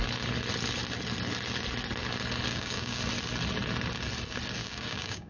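Electric arc welding on steel: a steady crackling sizzle of the arc that cuts off abruptly about five seconds in, when the arc is broken.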